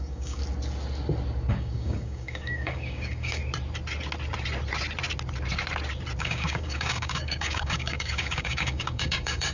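A spoon stirring a thick yogurt-and-spice marinade in a ceramic bowl, clicking and scraping against the bowl in quick, irregular strokes that build from about three seconds in. A steady low hum runs underneath.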